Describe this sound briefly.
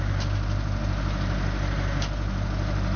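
Tractor engine running steadily, driving the backhoe's hydraulic pump through the PTO shaft while the backhoe digs a trench.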